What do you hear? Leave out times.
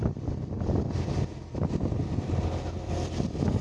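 Wind buffeting the microphone in irregular gusts over a steady low rumble.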